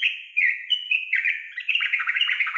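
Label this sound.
bulbul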